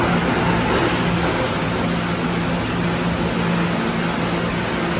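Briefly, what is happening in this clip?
A Kawasaki R211A subway train pulling into an underground station and slowing to a stop, with steady running noise and a constant low hum.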